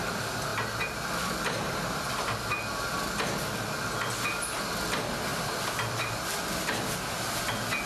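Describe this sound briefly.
Sachet water packaging machine running: a loud, steady mechanical clatter with a hiss, marked by regular clicks and knocks from its repeating cycle.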